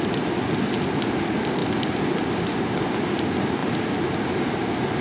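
Forced-air coal fire in a home-built bucket furnace burning with a steady rushing noise, with frequent small crackles and pops.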